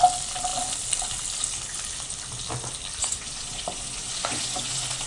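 Chopped onions, green chillies and cumin sizzling in hot oil in a ceramic-coated pan, stirred with a wooden spatula that knocks against the pan a few times: the onion tempering frying.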